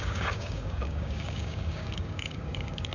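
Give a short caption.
Dry, dead succulent leaves crackling and tearing as they are stripped from the plant by hand, in irregular small clicks and rustles.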